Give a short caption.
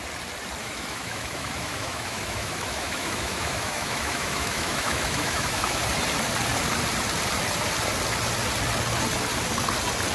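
Flowing water running steadily, growing gradually louder.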